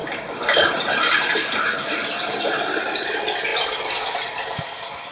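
Flood-test water draining out of a shower pan's floor drain, running louder from about half a second in and then tapering off near the end as the pan empties.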